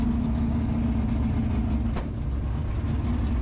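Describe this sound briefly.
Drag-race car engines running loudly, with a low steady drone between two spells of hard revving.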